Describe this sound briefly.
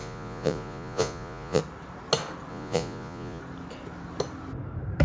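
Meat cleaver chopping into a whole pig carcass on a wooden board.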